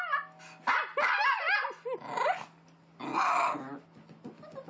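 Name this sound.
dog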